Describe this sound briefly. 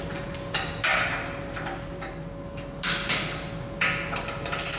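Ratchet wrench clicking in short runs of strokes with pauses between, as bolts are run down on an engine's oil filter housing.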